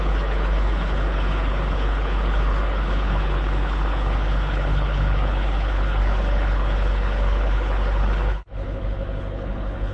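Excavator's diesel engine running steadily. It breaks off abruptly about eight and a half seconds in, then carries on a little quieter.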